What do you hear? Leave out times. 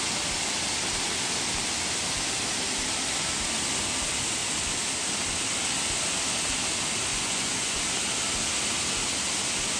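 Steady rush of Ramboda Falls, a tall waterfall in heavy flow, its water high after the rain.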